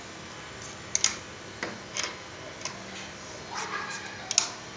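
Scattered light metallic clicks, about eight, as pliers turn a hex key in the brass liquid-line service valve of a split air conditioner's outdoor unit, closing it to pump the refrigerant down into the unit. A faint steady hum runs underneath.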